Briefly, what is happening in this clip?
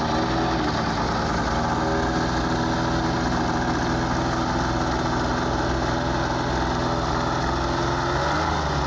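Hovercraft engine and propulsion fan running steadily just after starting.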